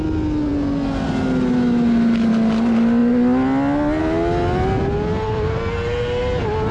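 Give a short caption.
Honda CBR600 inline-four race engine running hard at high revs.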